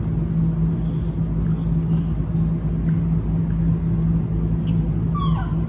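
A baby monkey gives one short squeak that falls steeply in pitch near the end, over a steady low hum and faint rustling of animals eating from small plates.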